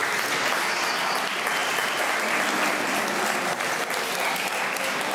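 Audience applauding, a steady clatter of many people clapping that starts at once as the talk ends.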